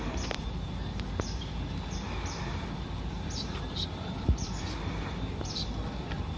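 Outdoor ambience: a small bird chirping over and over, with short high chirps about once a second, over a steady low background noise. There are a couple of faint knocks.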